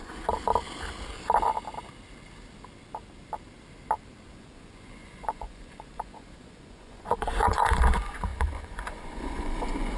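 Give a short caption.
Snowboard sliding down groomed snow.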